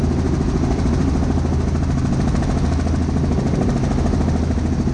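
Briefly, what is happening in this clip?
Cabin noise of a Robinson R44 Raven II helicopter in flight.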